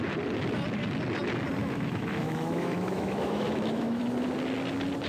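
Wind buffeting the microphone on a moving motorcycle, over road noise. From about one and a half seconds in, an engine revs steadily up in pitch for about three seconds as it accelerates.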